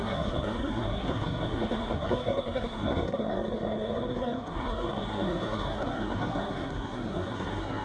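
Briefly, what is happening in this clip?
Dirt bike engine running under way on a gravel road.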